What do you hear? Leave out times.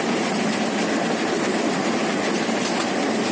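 Running noise of a moving train heard from inside a carriage at an open window: a steady loud rumble and rattle of wheels on rails with faint rail clicks, as the train crosses a river bridge.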